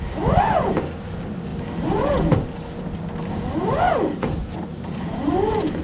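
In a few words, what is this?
hydraulic hose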